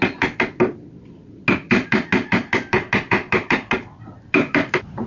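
Quick, sharp taps on a wood chisel as it cuts a shallow hinge mortise into the edge of a wooden door. The taps come in three runs of about five a second, with short pauses between them; the longest run falls in the middle.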